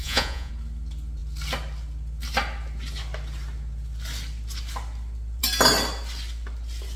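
Kitchen knife chopping through a head of cabbage onto a plastic cutting board: single chops about a second apart, with a louder, longer burst of cutting about six seconds in.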